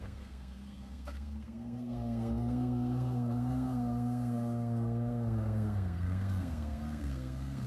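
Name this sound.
vehicle engine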